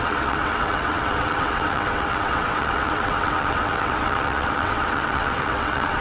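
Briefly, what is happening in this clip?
Metal lathe running with its cutting tool turning down a spinning workpiece.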